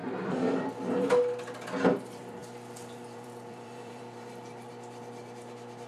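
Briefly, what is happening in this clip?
Kitchen tap running into a sink with a steady hum.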